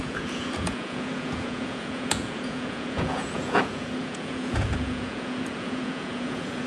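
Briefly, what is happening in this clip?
Hand work on the metal drive-end flange of a copier drum unit.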